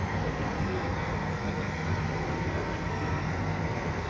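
Siemens C651 metro train running, heard inside the passenger car: a steady low rumble from the wheels and running gear, with faint constant whines above it.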